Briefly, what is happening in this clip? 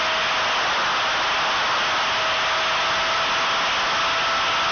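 EFX Racer FPV model plane in flight, heard from its onboard camera: the motor and propeller hold a steady high-pitched hum under heavy wind rush on the microphone.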